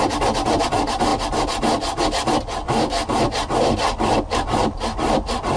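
Whole nutmeg being rubbed rapidly back and forth on a super fine rasp grater: a quick, even rhythm of dry scraping strokes that stops near the end.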